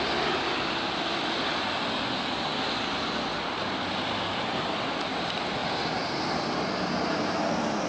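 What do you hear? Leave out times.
Steady city street traffic: cars, vans and buses driving past.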